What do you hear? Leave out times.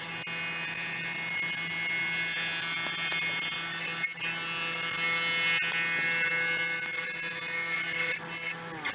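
Wood lathe running with its motor humming while a hand-held turning tool cuts cured epoxy resin on a spinning bowl blank, throwing off stringy shavings. The cutting noise is steady and drops out briefly a few times.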